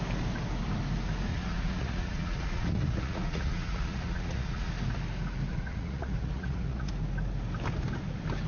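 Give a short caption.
Car driving in rain, heard from inside: a steady low engine and tyre hum on the wet road under a hiss of rain and wind.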